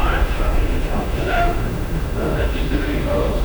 Jacksons Ln, Scarborough, UK - olivers mount road racing 2021 ...
bob smith spring cup ... 600cc Group A qualifying ... luhd pm-01 mics to zoom h5 ...